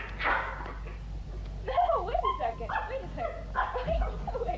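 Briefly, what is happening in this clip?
Film soundtrack of a girl laughing and a chimpanzee calling as they play, heard from far off, over a steady low hum.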